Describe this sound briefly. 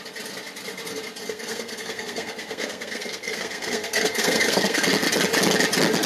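Chevrolet square-body pickup's engine running.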